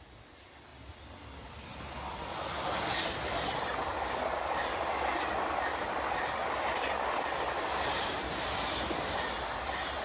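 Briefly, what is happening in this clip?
High-speed TGV trains passing through a station at speed, two passes one after the other.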